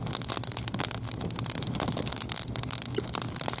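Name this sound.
crackling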